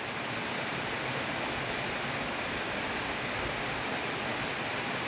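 Steady, even rush of water from a waterfall, with no splashes or other events.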